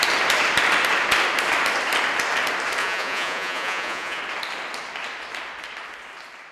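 Audience applauding: dense hand-clapping that slowly thins and fades, then cuts off suddenly near the end.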